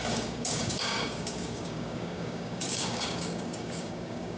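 Loose metal transmission parts clattering and clinking as they are rummaged through by hand, with a sharper clank about half a second in and another bout of rattling about two and a half seconds in.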